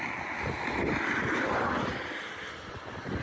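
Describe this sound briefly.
Wind buffeting the microphone in gusts.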